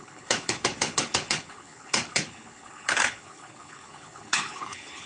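Kitchenware clattering as chopped garlic is tipped from a bowl into a steel pot of boiling tomato sauce: a quick run of about eight sharp taps, two more a moment later, then two short scrapes.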